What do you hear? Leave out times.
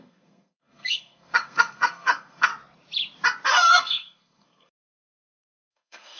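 Chicken clucking in two bouts of short clucks, each ending in a longer drawn-out call.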